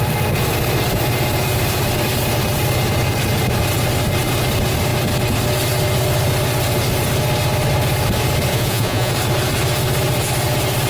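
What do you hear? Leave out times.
Steady engine and rolling noise from a Norfolk Southern diesel-electric locomotive running alongside, heard from inside a car pacing it. There is a constant low hum with a few steady tones over an even hiss, unchanging throughout.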